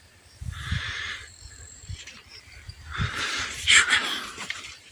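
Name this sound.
outdoor ambience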